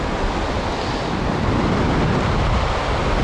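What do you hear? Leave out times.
Ocean surf washing in over the shallows, a steady rushing hiss, with wind buffeting the microphone as a low rumble.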